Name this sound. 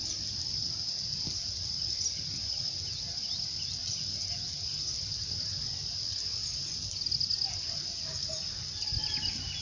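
cow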